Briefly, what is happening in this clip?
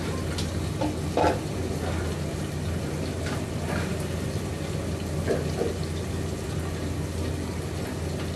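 Sliced onions frying in oil in an aluminium pressure cooker on a gas burner: a steady sizzle over a low hum.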